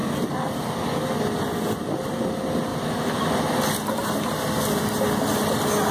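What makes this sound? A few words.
forestry crane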